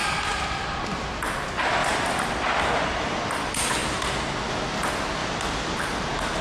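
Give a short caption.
Table tennis rally: the celluloid-plastic ball clicks sharply off rubber paddles and the tabletop in an irregular quick series.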